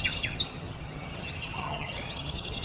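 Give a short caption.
Songbirds chirping and singing, many short high calls and trills overlapping.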